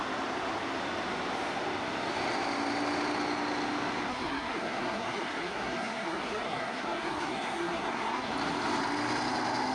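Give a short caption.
A Scania fire engine's diesel engine running with road noise as it pulls out, with faint rising and falling tones in the noise.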